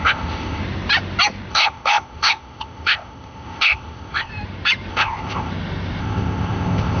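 Pomeranian puppy barking in a run of short, high-pitched yips, about a dozen of them irregularly spaced, then a falling whine near the end: the dog is agitated at being left in his car seat.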